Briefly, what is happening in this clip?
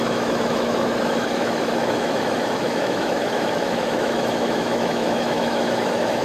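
Central air conditioner outdoor condensing units running: a steady compressor hum under the whoosh of the condenser fan.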